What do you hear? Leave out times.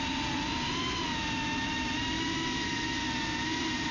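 FPV quadcopter's electric motors and propellers whining at a steady, slightly wavering pitch, heard from the onboard GoPro, with a rush of air beneath.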